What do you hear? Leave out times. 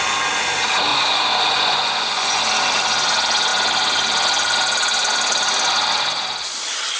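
Milling machine running an end mill down into an aluminium cylinder head, widening 8 mm pilot holes to 10 mm for the inlet ports.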